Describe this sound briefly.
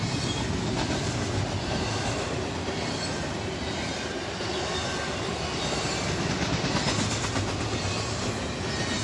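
Double-stack intermodal freight train's well cars rolling past: a steady rumble of steel wheels on rail, with rhythmic clickety-clack over the rail joints that swells and fades as the cars go by.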